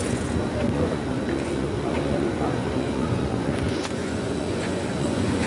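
Street background noise: a steady low rumble with indistinct voices mixed in.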